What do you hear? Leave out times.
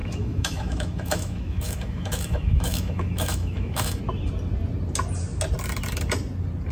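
Many irregular small clicks and rattles from the Hoselink hose reel's wall-mount bracket being fitted and adjusted by hand, over a steady low hum.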